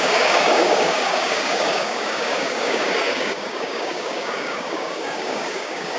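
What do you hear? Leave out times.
Ocean surf washing on a beach: a steady rushing that slowly swells and eases.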